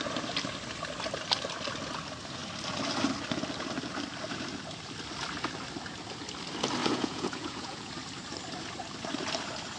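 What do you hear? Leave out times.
Water splashing in a plastic basin of live tilapia fingerlings as hands move among the fish.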